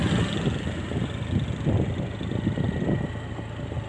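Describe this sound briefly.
Wind rushing and buffeting over the microphone of a moving vehicle, a rough, uneven rumble with an engine running underneath.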